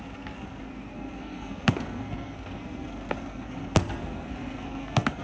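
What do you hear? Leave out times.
Fireworks going off: about ten sharp bangs at irregular intervals, some in quick pairs, over a steady low hum.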